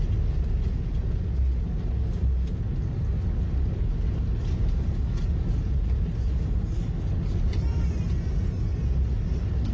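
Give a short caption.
Loud steady low rumble of engine and airflow noise inside the cabin of an Airbus A330-300 airliner during its landing.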